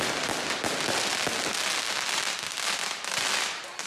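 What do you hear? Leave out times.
Fireworks display.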